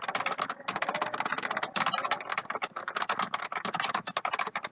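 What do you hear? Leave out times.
Typing on a computer keyboard.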